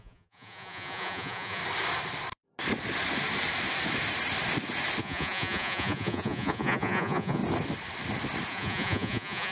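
Typhoon wind and rain on a phone microphone: a loud, steady rushing hiss with irregular gusty swells. The sound drops out briefly at about half a second and again just under three seconds in.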